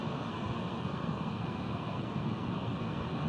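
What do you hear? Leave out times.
Steady, even rushing of ocean surf and wind.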